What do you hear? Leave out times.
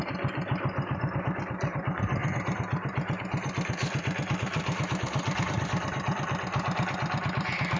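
An engine running steadily, with an even, rapid thudding beat.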